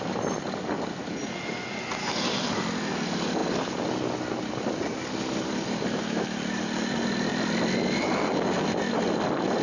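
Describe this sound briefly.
A vehicle driving over a rough, unpaved road: engine running, its pitch rising and falling with speed, over a steady rumble of road and tyre noise.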